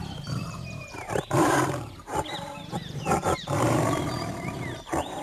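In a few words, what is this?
tiger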